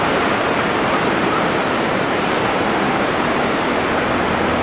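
Steady rushing background noise, even throughout, with no distinct events.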